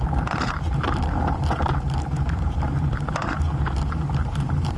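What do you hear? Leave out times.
Road bike riding along a paved road: a steady low rumble of wind and road vibration on a camera mounted low by the front wheel, with scattered light clicks and rattles.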